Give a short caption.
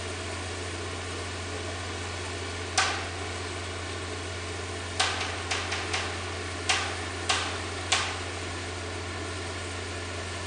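A mobile crane's engine idles steadily.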